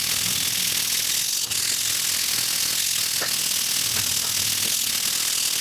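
Bronze bristle brush scrubbing surface rust off a steel barbell shaft: a steady, hissy scratching.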